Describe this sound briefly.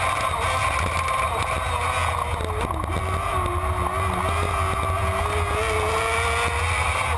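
Sprint car's engine heard from onboard in the cockpit while lapping a dirt oval at race speed.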